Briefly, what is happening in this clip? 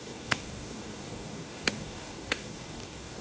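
Small wood fire of shavings and twigs crackling: four sharp single pops spread over the stretch, above a steady hiss.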